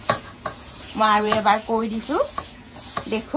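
A hand rubs and squeezes a crumbly dough mixture in a steel bowl, giving a gritty rubbing with a few light clicks against the metal. A woman's voice speaks briefly twice, about half a second in and again near the end.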